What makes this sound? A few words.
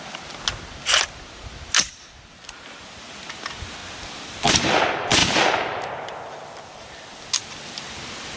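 rifle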